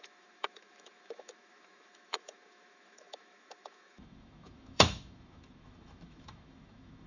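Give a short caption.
Plastic interior trim being unclipped and pulled out of a Mazda MX-5 cabin: scattered clicks, knocks and thunks, a few of them sharp and loud.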